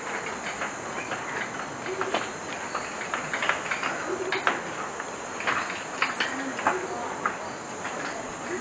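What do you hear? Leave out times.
Footsteps clattering on the metal-grating deck of a suspension footbridge, a string of irregular clicks and knocks, with a steady high-pitched hum behind them.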